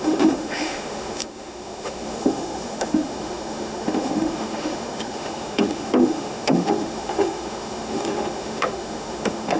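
Scattered, irregular metallic clicks and knocks from an adjustable wrench on a Phillips screwdriver's flattened shaft. The wrench is levering the door hinge screws of a classic VW Beetle loose.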